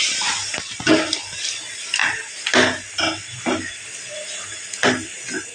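Metal ladle stirring a thick mutton curry in a pan, knocking and scraping against the pan in irregular clinks and scrapes.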